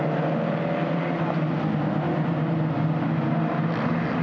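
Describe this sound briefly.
Abarth 500 Assetto Corse race cars' 1.4-litre turbocharged four-cylinder engines running hard as the cars lap the circuit. The engine note is loud and continuous, and its pitch rises and falls with throttle and gear changes.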